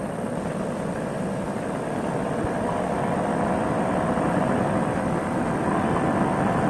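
Fresh Breeze Monster paramotor engine running steadily in flight, with its propeller, getting slightly louder a couple of seconds in.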